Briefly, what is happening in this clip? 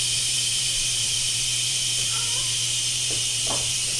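Steam hissing steadily from the pressure-release valve of an Instant Pot Duo Plus 80 electric pressure cooker, set to venting for a quick release of pressure after a cook cycle.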